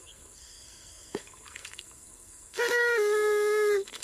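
Party blower blown once, a loud, buzzy held tone that starts near the end, dips slightly in pitch after a moment and holds for just over a second. Before it there is only faint background with one small click.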